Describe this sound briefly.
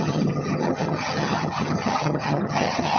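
Passenger express train running at speed, heard from on board: a loud, steady rush of wheels on rails and wind, with frequent clicks and rattles from the coach.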